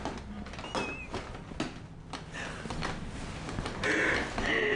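A woman laughing quietly, mostly breath, with a louder, breathy burst of laughter near the end.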